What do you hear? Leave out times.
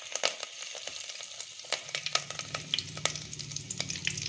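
Fresh curry leaves frying in hot oil in an aluminium pot.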